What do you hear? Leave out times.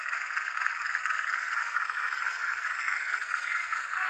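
Model diesel locomotive's sound decoder playing the prime-mover start-up and running sound through the model's small speaker, heard as a steady rattling engine noise.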